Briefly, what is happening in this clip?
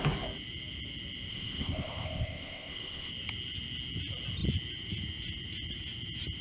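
Night ambience of calling insects.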